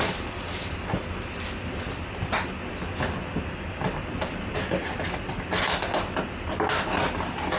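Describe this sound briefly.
A cardboard trading-card mega box being opened by hand and its packs taken out.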